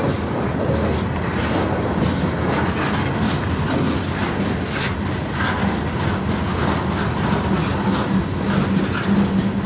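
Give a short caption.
Freight cars of a manifest train rolling past: a steady, loud rumble of steel wheels on rail with continual clickety-clack of wheels over rail joints.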